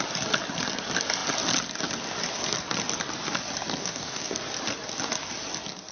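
Several glass marbles rolling down a zigzag marble run folded from paper: a continuous papery rolling noise with many small clicks as the marbles strike the paper walls at the turns and knock against each other in the catch tray.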